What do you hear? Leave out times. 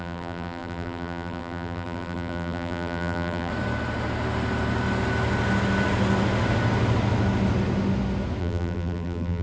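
Freightliner Class 66 diesel-electric locomotive, with its two-stroke V12 diesel, hauling a container freight train past.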